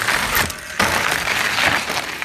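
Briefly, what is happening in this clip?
Mountain bike tyres crunching over a gravel driveway during a 180 bunny hop into a rollback.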